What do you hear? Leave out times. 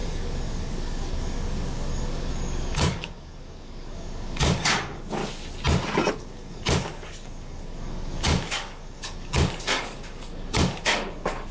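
Gas-powered Glock airsoft pistol firing a series of sharp single shots.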